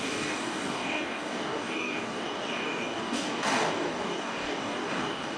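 Automatic passenger door of a PKP Intercity 111A-series coach closing: a string of short high warning beeps, then the door shuts with a loud bang about three and a half seconds in.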